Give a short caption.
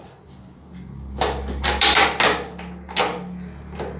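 Ratchet wrench clicking in short runs of metal strokes as it tightens the motorcycle's steering stem nut over newly fitted steering-head bearing cups and balls.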